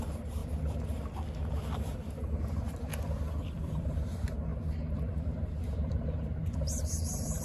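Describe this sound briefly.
A steady low engine rumble.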